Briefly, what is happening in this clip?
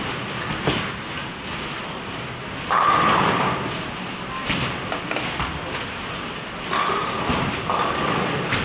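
Bowling centre during competition.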